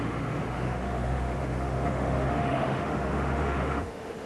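Street vehicle running: a steady low hum with a whine above it, cutting off abruptly about four seconds in.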